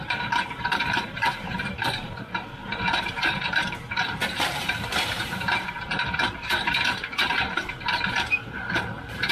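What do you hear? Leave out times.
John Deere 348 square baler with a #42 pan kicker working in the field: a continuous mechanical clatter and rattle of the baler's moving parts, over the tractor's engine.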